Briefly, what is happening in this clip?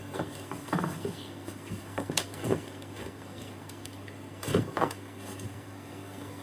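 A screwdriver prying at a cut seam in a bread maker's hard plastic casing: irregular creaks, scrapes and clicks of stressed plastic.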